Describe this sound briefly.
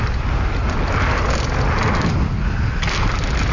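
Wind buffeting the microphone in a steady loud rumble, with rattles and small knocks throughout, as from fast movement outdoors.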